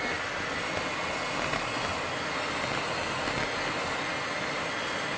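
Steady rushing noise of an F-16 fighter jet rolling along the runway, heard from the cockpit: jet engine and airflow blended into an even roar with no distinct tones, holding level throughout.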